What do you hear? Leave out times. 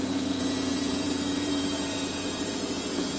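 Steady low electrical hum, with a few small clicks and taps as plastic ring-light and tripod parts are handled and fitted together.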